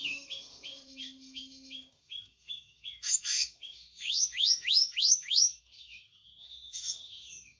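Black-naped monarch singing. It gives a run of short, clear notes about three a second, then six loud rising whistles in quick succession, and ends in a rougher trill. A brief rustling noise comes about three seconds in.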